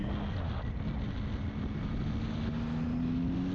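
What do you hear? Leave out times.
Motorcycle engine running under way, its pitch climbing slowly as it accelerates.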